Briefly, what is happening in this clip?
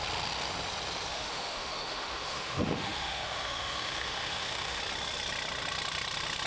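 Heavy off-road trial truck's diesel engine running steadily as the truck crawls over a rough dirt section.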